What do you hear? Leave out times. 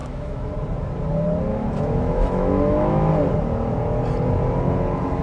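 Jeep Grand Cherokee L's 3.6-litre Pentastar V6 accelerating hard from a brake-boosted launch, heard from inside the cabin.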